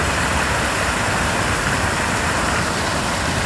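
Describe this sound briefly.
River water rushing through white-water rapids: a steady, even rushing noise with a low rumble underneath.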